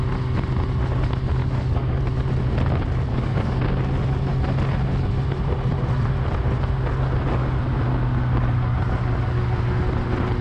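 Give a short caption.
Suzuki GSX-R1000's inline-four engine with an Akrapovic full exhaust, running at a steady pitch, with wind buffeting the microphone.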